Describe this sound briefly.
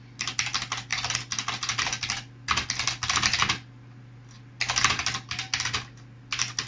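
Fast typing on an Elektronika MS 7004, a Soviet capacitive buckling-spring keyboard modelled on the IBM Model F: quick runs of keystrokes, each key sounding a little different from the next because the switches are inconsistent.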